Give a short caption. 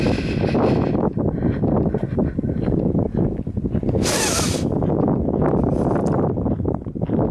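Wind rumbling steadily on the microphone.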